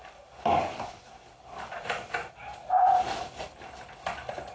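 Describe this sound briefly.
Keyboard packaging being handled: a cardboard box and its inner tray knocking and scraping, and a foam or plastic wrapping sheet rustling as the keyboard is unpacked. Irregular knocks and rustles.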